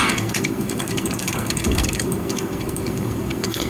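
Computer keyboard being typed on, quick irregular faint keystroke clicks as in fast gaming input, with a short louder hiss of noise at the very start.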